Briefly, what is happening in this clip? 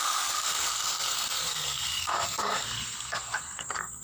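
Electric angle grinder with a cutting disc grinding into a metal pipe, a loud steady hiss over the motor's whine, with brief dips as the disc bites and lifts.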